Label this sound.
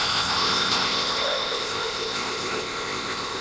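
machine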